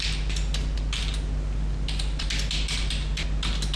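Computer keyboard typing: faint keystroke clicks, a few scattered at first, then a quicker run of keystrokes in the second half.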